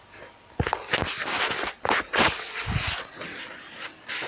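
Handling noise from a phone: sharp knocks and rustling right at the microphone as the phone is lowered and rubs against hand and clothing, loudest about a second in and again about two seconds in.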